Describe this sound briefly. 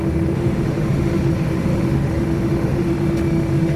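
Cabin noise inside a Boeing 787-9 taxiing with its GEnx-1B engines at idle: a steady drone holding one constant mid-pitched hum over a low rumble.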